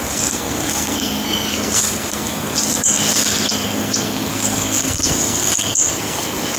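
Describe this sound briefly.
Outdoor garden ambience: small birds chirping and twittering.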